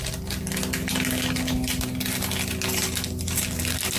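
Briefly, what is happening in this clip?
A small plastic zip-lock bag crinkling and rustling as it is handled and opened. Light clicks come from small resin cross charms knocking together as they are tipped out into a hand.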